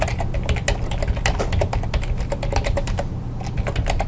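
Typing on a computer keyboard: a quick, uneven run of keystroke clicks with a short break a little past three seconds in.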